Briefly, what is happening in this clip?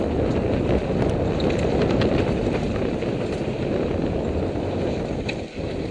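Mountain bike riding down a dirt singletrack, heard from a helmet-mounted camera: a steady rumble of tyres on dirt and wind on the microphone, with scattered small clicks and rattles from the bike and trail.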